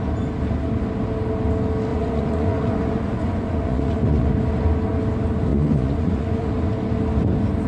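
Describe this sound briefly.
Large cruise ship's machinery running as the ship gets under way: a steady low rumble with two steady hums that slowly grows louder.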